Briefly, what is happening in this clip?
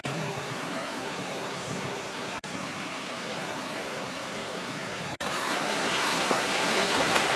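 Running water of a shallow rocky stream: a steady rushing hiss of water over stones.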